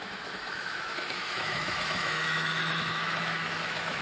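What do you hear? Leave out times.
Heljan OO gauge Class 17 Clayton model locomotive running with a loaded train of coaches: the electric motor whirs and the wheels rumble on the rails.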